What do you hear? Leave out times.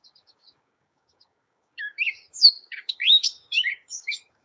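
Gray catbird singing: a few faint scattered notes.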